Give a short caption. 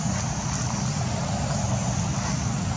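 Steady low rumble of a distant engine, growing slightly louder, with a high, wavering drone of insects above it.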